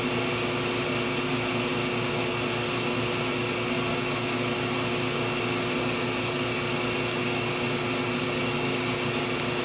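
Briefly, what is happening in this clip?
Generac standby generator running steadily at speed in its cool-down run after the load has transferred back to utility power.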